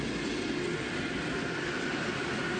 вулиця Торецька, Костянтинівка, Донецька область, Украина - Сквер Тихий - отправление электропоезда
Звуки в сквере. Электропоезд
Kostiantynivka, Donetska oblast, Ukraine, 29 March 2019, 15:50